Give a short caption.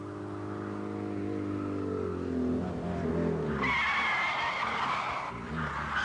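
Road vehicle engine running and revving.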